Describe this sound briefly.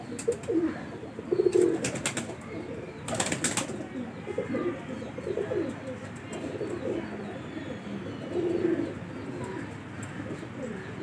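Pigeons cooing in low repeated phrases: courtship cooing from a pair billing in the breeding season.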